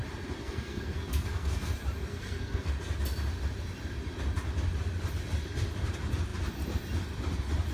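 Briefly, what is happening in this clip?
Coal cars of a BNSF freight train rolling steadily past, with a continuous low rumble and the wheels clicking over the rails.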